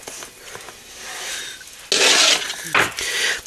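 A tarot card deck handled on a wooden table: a short rustle of the cards about one and a half seconds in, then a single sharp tap about two and a half seconds in.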